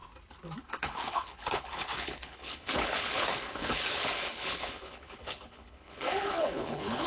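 Gift packaging being handled: paper and plastic wrapping rustling and crinkling, with scattered taps and clicks, and a loud crinkling stretch about halfway through.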